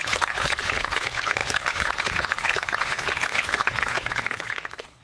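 Audience applauding, a dense patter of many hands clapping that fades near the end and then cuts off suddenly.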